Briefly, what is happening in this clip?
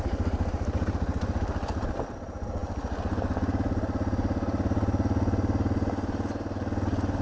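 Suzuki DR650's single-cylinder engine running at a nearly steady, low pace as the bike picks its way over a rough, rocky dirt track, with scattered knocks and clatter from rocks under the tyres and the bike.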